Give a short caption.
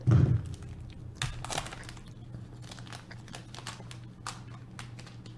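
Trading card pack's shiny wrapper being torn open and handled, giving faint scattered crinkles and crackles.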